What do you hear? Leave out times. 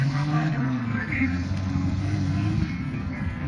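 Suzuki SJ Sierra 4WD's engine running and revving up and down as it drives the course.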